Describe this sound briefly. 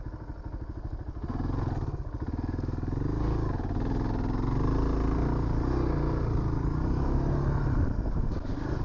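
Dual-sport motorcycle engine running loud as the bike rides a rough dirt trail.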